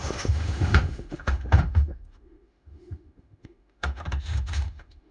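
Light clicks and rattles of metal drill bits being handled in a plastic drill-bit case. They come in two spells, with a pause of about two seconds between them.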